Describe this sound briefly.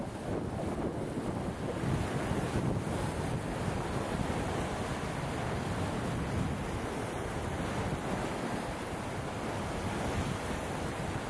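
Lake Superior waves breaking and washing over the rocky shoreline in a steady rush of surf, with wind buffeting the microphone.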